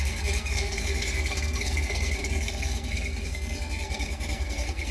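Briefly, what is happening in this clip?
A 350 Chevrolet V8 idling steadily, heard close under the truck by its MagnaFlow dual exhaust.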